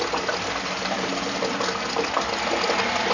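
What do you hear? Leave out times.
Steady rain with many small drips pattering on a wet tiled roof and gutter.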